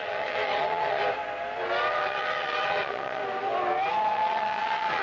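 Steam locomotive whistles of a triple-headed JNR steam train, sounding several notes at once in long blasts with short breaks. The pitch wavers slightly, and the whistling cuts off abruptly near the end.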